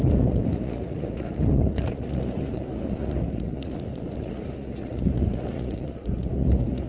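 Skis sliding and turning on snow, heard with wind rushing over the skier's camera microphone: a continuous low rush that swells several times.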